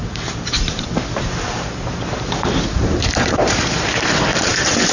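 A rabbit's paws patting on a woven rug as it hops: soft scattered taps and rustles that grow louder over the last two seconds.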